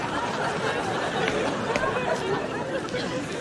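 Studio audience laughing and chattering, with a few short sharp clicks.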